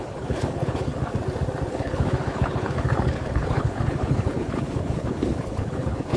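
Wind buffeting a phone microphone, a steady low rumble, with a few faint rustles near the end.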